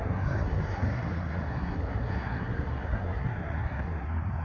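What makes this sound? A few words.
ambient noise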